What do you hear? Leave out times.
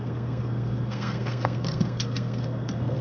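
Metal parts of a cryostat's specimen holder being handled by gloved hands.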